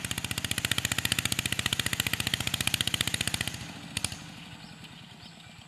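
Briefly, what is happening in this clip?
Two-wheel walking tractor's single-cylinder diesel engine running under load while it pulls a disc plough.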